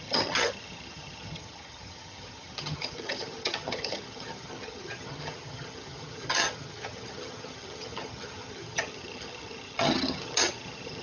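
A handful of scattered light clicks and taps from a brush and fingers working in the open bobbin area of a sewing-embroidery machine, clearing out a stray piece of thread behind a stitching knot.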